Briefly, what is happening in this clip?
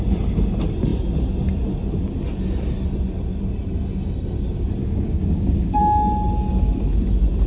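Freight train of covered hopper cars rolling past at a steady speed: a continuous rumble of steel wheels on rail.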